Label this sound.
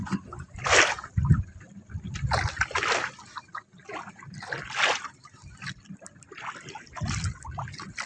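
water lapping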